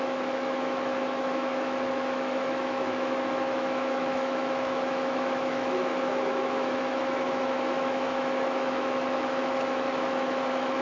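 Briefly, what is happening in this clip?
Large gantry CNC drilling machine running at a steady pitch: a constant machine hum made of several steady tones over an even hiss, with no pauses or changes.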